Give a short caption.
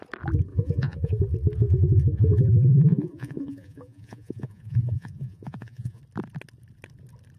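Underwater sound.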